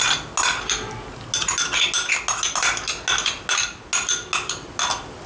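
Metal spoon clinking and scraping against a glass jar and a mortar as yogurt is scooped out into the mortar: a run of irregular sharp taps, a few a second, that stops shortly before the end.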